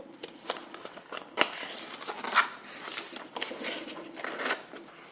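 Cardboard box flaps and tuck-in tabs being folded and pushed shut by hand, with scattered scrapes and small clicks of card against card, two sharper ones about a second and a half and two and a half seconds in.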